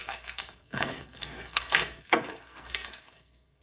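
Paper and plastic packaging from a gingerbread house kit crinkling and rustling in short, irregular bursts, mixed with breathy laughter; it dies down in the last second.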